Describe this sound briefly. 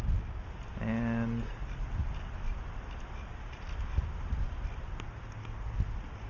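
Uneven low rumble of wind on the microphone outdoors, with no clear buzz from the tiny pager motors of the solar vibrobots.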